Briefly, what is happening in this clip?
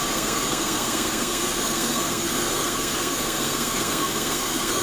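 Band sawmill running with a steady mechanical drone as its carriage feeds acacia timber through the blade.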